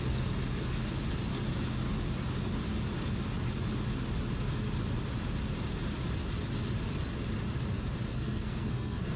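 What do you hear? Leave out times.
Claas Lexion 430 combine harvester running steadily: a continuous engine drone with a low hum.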